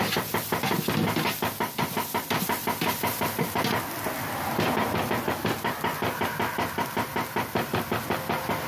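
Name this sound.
spatula stirring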